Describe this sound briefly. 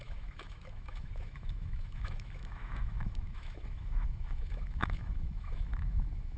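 Water splashing and sloshing around a dog moving through river water, heard through a GoPro strapped to its back, with a steady low rumble of the camera rubbing and jostling against the dog's body.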